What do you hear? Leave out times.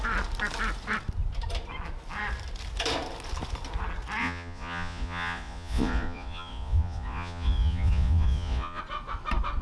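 A flock of Indian Runner ducks quacking over and over.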